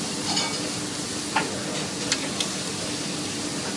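Filet steaks sizzling steadily on a charcoal grill, with a few sharp metal clicks from tongs turning the meat.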